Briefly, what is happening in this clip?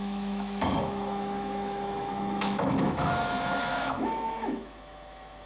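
Bambu Lab X1 Carbon 3D printer's stepper motors whining through a series of moves at its first power-up. Each move rises in pitch, holds a steady tone and falls away, with quiet gaps between.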